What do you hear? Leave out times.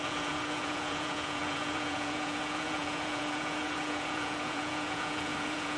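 Conventional metal lathe running steadily, its spindle and chuck turning a bushing blank as it is machined, with a constant hum.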